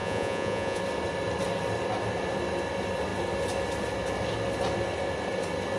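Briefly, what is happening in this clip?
Screw oil press machine running steadily while pressing silkworm pupae: a constant motor and gearbox hum with a few steady whining tones and light clicks now and then.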